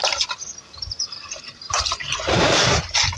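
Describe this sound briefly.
Water splashing and dripping in a plastic bucket as sheets of wet-and-dry sandpaper are dipped and handled, in irregular bursts with a few light knocks.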